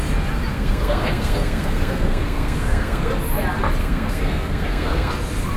康樂里, Taipei city - Chat
Outdoor seating area and coffee, Traffic Sound, Environmental sounds, Pedestrian
Please turn up the volume a little
Binaural recordings, Sony PCM D100 + Soundman OKM II